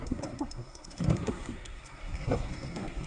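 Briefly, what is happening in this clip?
A small fishing boat at sea.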